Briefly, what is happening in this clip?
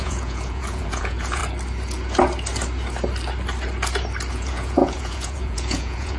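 Rottweiler puppy eating broth-soaked chicken and egg from a steel dog bowl: wet chewing and lapping, with a few sharp clicks against the bowl.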